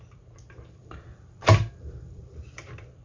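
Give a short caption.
Hard plastic model-kit parts clicking and knocking against each other as a dashboard unit is worked into a plastic chassis and the chassis is handled. Irregular clicks and taps.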